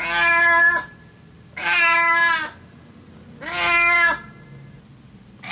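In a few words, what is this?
cat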